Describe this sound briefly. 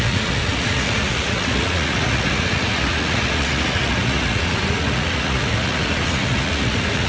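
Automatic car wash in operation: a steady rush of high-pressure spray from the prep robot's nozzles at about 800 psi over a low, even hum of the wash machinery.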